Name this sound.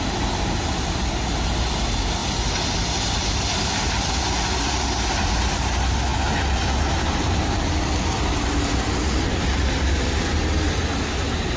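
tram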